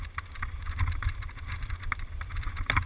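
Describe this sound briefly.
Wind buffeting the microphone of a camera on a mountain bike during a fast descent, a steady deep rumble that surges at times. Through it run clattering knocks and rattles from the bike jolting over a rough dirt trail.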